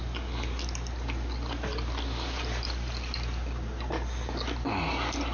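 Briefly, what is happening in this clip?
Close-miked eating sounds: wet chewing and small mouth clicks, with a few sharper crunches.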